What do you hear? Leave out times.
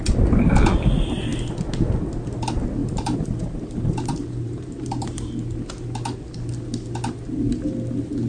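Typing on a computer keyboard: irregular key clicks over a low steady hum.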